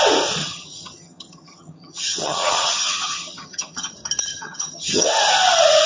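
Cordless electric ratchet running in short bursts on the alternator mounting bolts, its motor pitch rising and falling with the trigger. There are a few clicks about two-thirds of the way in, and it runs again near the end.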